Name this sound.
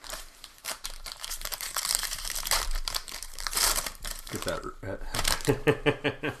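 foil wrapper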